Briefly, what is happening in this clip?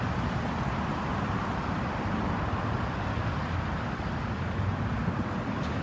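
Airbus A320-216's CFM56 turbofan engines, a steady distant rumble as the airliner climbs away after take-off.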